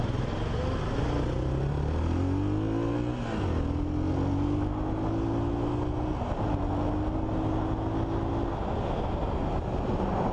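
Motorstar Cafe 400's single-cylinder engine accelerating through the gears over a steady rush of wind and road noise. Its pitch climbs, then drops at upshifts about three and a half and six and a half seconds in, and it eases off near the end. The rider says the clutch slips on the hard third-gear pull, which he puts down to a clutch adjustment that isn't right.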